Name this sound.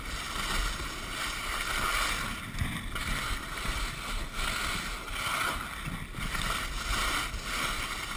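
skis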